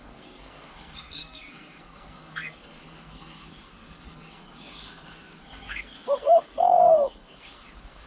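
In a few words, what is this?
dove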